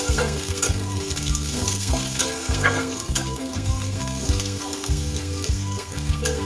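Sliced onions and green chilies sizzling in hot oil in a metal kadai while being stirred, with the metal spatula scraping and clicking against the pan every second or so.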